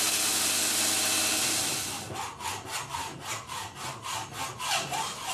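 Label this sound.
saw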